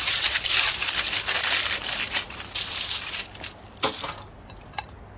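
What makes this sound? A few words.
aluminium foil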